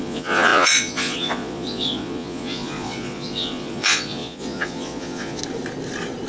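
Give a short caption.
Steel pieces clinking and knocking together in a metalworking shop, in scattered single knocks.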